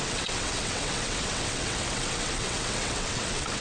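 Computer keyboard keys clicking in two short runs of typing, one near the start and one near the end, over a faint steady hiss.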